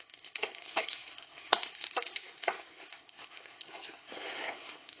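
Mustard seeds and urad dal frying in a spoonful of hot oil in a small non-stick pan, crackling with scattered sharp pops at the tempering stage, and stirred with a wooden spatula in the second half.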